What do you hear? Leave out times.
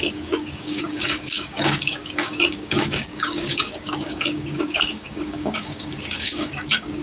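Close-miked eating by hand: wet chewing and mouth sounds with many short, sharp clicks, along with fingers squishing rice and dal together. A faint steady hum runs underneath.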